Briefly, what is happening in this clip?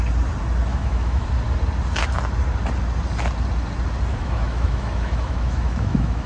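Low engine rumble of a road vehicle at the crossing.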